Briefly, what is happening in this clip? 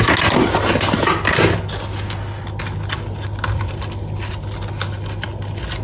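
Hands arranging food on a wooden serving board: soft rustles and small clicks.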